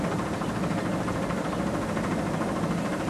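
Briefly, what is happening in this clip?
Loud, steady mechanical running noise, like an engine or machine, with a fast fine rattle in it and no change in pitch.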